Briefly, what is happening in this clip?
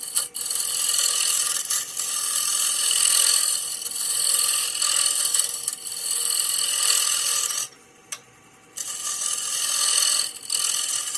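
Bowl gouge cutting into the inside of a spinning walnut-and-cherry bowl blank on a wood lathe: long stretches of shearing, scraping noise broken by short pauses, over the lathe motor's steady hum.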